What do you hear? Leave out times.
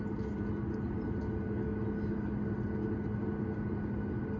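Cabin noise of a Boeing 737 MAX 9 taxiing, its CFM LEAP-1B engines at idle: a steady rumble with several constant whining tones over it, heard from a window seat over the wing.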